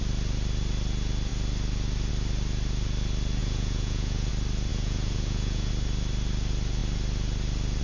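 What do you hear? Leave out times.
Steady hiss of an aircraft intercom audio feed with a low steady hum beneath it and a faint thin high whine, unchanging throughout.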